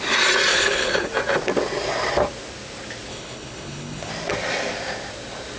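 Rustling handling noise with a few light clicks in it, then one sharp click about four seconds in.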